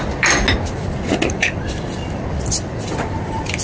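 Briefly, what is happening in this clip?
Mustard seeds tipped from a spoon into hot oil in a stainless steel kadhai: scattered light clicks and ticks of the spoon and seeds against the pan, with the oil beginning to sizzle around the seeds as the tempering starts.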